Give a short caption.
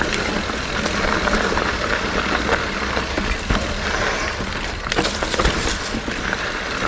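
Mountain bike ridden over rough ground: steady tyre noise with frequent knocks and rattles from the bike.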